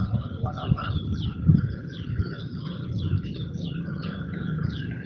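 A bird singing a quick series of short, falling notes, about two to three a second, over a low rumble.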